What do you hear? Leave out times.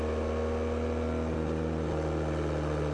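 Sport bike engine running steadily under way, its revs slowly sinking and rising.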